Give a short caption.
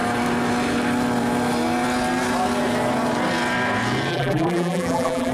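Several autocross race cars' engines revving hard, overlapping, their pitch climbing through each gear and dropping at every shift.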